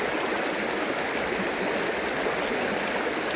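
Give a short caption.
Shallow rocky stream running over stones: a steady, even rush of water with no breaks.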